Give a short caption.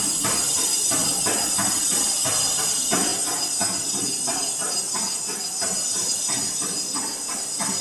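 Gym treadmill running under a runner.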